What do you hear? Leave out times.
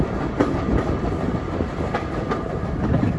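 A steam-hauled heritage passenger train's coaches running along the track, heard from an open carriage window: a steady rumble with the wheels clacking over rail joints.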